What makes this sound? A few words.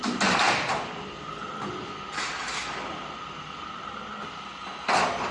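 roll forming machine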